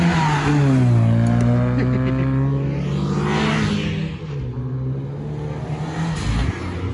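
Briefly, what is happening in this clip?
Cars driving out one after another, their engines revving up and dropping back through gear changes. There are three loud surges.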